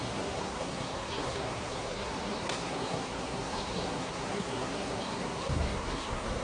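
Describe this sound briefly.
Rural outdoor ambience: a steady hiss with scattered faint high chirps.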